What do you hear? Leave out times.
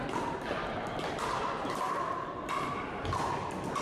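Pickleball paddles striking the plastic ball.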